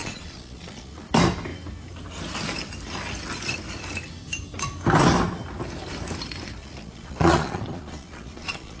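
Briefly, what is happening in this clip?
Broken ceramic floor tile and concrete rubble being gathered up by a gloved hand.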